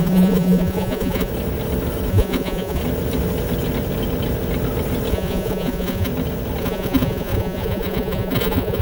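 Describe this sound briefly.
Metal lathe running steadily while a small boring bar cuts the bolt-nose counterbore in the face of a threaded rifle barrel tenon.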